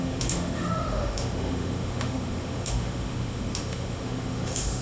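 Scattered single clicks of a computer mouse, about one a second, over a faint steady low hum.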